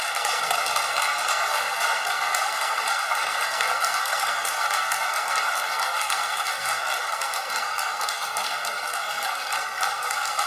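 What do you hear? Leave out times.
Audience applauding steadily after a speech.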